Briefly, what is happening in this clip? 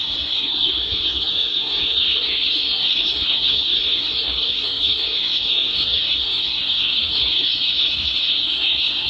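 Day-old chicks, hundreds of them in crates, peeping together in a steady, dense, high-pitched chorus.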